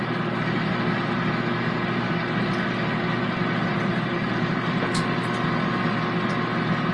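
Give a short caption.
Air fryer running, its fan making a steady whirring hum, with a few faint ticks.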